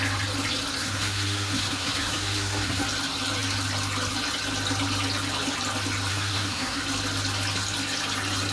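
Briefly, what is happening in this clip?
Aquarium water running and bubbling steadily from the air stream and pumps.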